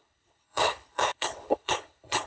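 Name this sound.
spoon and bowl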